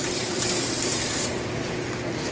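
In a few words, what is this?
spray paint can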